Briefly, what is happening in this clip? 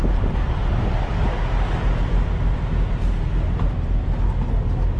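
Steady low rumble of an idling engine.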